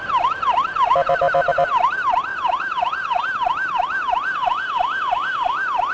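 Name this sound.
siren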